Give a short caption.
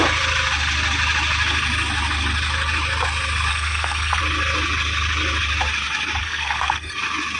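Steady rushing, water-like noise.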